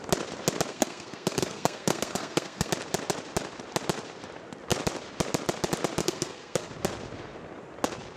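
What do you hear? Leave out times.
Fireworks display: a rapid, irregular string of sharp bangs and crackling reports from aerial shells bursting.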